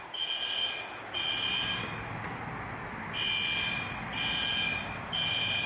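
Building fire alarm sounding in the temporal-three evacuation pattern: three high tones about a second apart, a pause of about a second and a half, then three more.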